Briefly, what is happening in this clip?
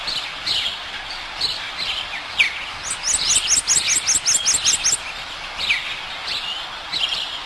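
Many songbirds chirping and singing at once, short calls overlapping throughout.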